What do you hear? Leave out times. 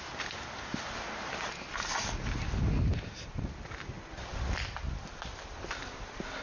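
Footsteps of a person walking on pavement, with scattered irregular clicks and rubbing from a handheld camera swinging while he walks.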